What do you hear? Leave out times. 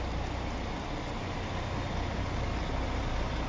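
Coach bus engine idling steadily, a constant low hum under a wash of noise.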